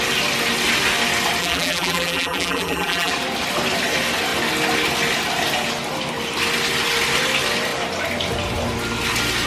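Water running in a bathtub, its hiss swelling and easing in spells of a few seconds, as when a dog is bathed and rinsed.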